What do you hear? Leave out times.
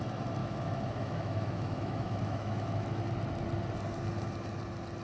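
Tractor engine working under load while pulling a Pronar N161/3 muckspreader, whose rear vertical beaters are flinging manure.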